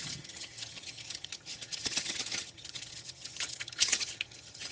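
Clear plastic packaging bag crinkling and rustling in the hands as it is unwrapped from around a pair of earphones, in irregular crackles that come thickest about two and four seconds in.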